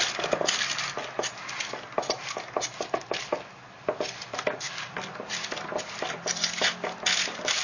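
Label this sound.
spray bottle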